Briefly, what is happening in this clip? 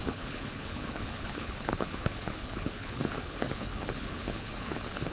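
Steady rain falling on an umbrella overhead: many small, separate drop hits over an even hiss.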